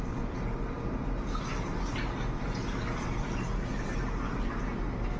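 Milk pouring from a large plastic jug into the hopper of a running gelato machine, over the machine's steady low hum.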